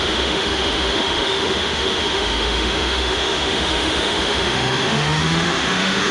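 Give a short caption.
Mk7 VW Golf R with its 2.0-litre turbo four running on a rolling road, under a loud steady rush of fan-like noise.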